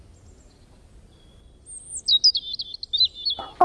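A bird chirping: a quick run of high, thin notes that steps down in pitch, about halfway through, after a quiet start.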